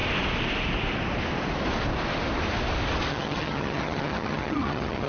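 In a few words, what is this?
whitewater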